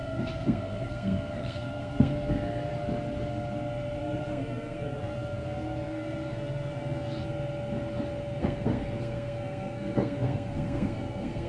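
Kintetsu 9030-series electric train heard from inside the car while running between stations: a steady rumble with a steady electric whine from the drive, and scattered clacks of the wheels over rail joints.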